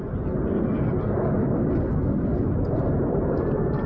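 Jet airliner engines on landing approach: a steady, heavy rumble. A thin high whine comes in near the end and rises slightly in pitch as the aircraft draws closer.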